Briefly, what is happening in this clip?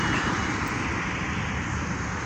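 City street traffic: a steady wash of cars running and passing on a busy road.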